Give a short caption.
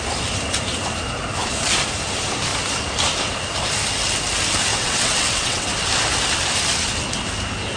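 Cut leafy lychee branches rustling as they are gathered and moved by hand.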